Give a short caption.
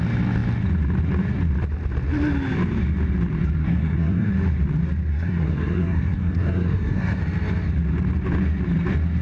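Toyota Corolla GT rally car's engine heard inside the cabin at stage speed, its pitch rising and falling as the driver works the throttle and gears.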